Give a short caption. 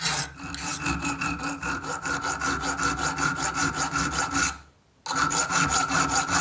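Hand files rasping across the steel of an old HAZET open-ended wrench held in a vise, first a flat file and later a round file.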